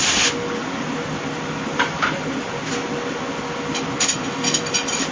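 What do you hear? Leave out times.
Electric arc welding of steel profile pipe in short bursts.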